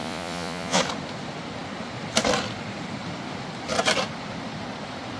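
A long-handled shovel scraping into a pile of sand and gravel three times, about a second and a half apart, each stroke a short scrape.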